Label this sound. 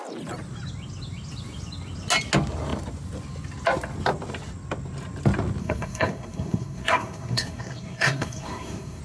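tractor hitch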